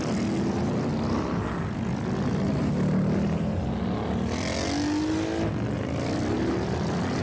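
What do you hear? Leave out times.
A procession of cruiser motorcycles riding past one after another, their engines running in a continuous drone. Engine pitches rise and fall as each bike goes by.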